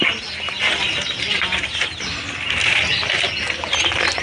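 Plastic food packet crinkling as it is held and shifted by hand, in irregular crackles and clicks that are busiest about three seconds in.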